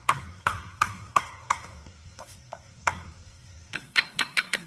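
Stone pestle pounding lemongrass stalks against a stone mortar to bruise them: sharp knocks about three a second, a few lighter ones in the middle, then a quicker run of knocks in the last second.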